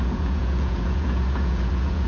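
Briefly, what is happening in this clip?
Bulldozer's diesel engine running steadily with a deep, even hum.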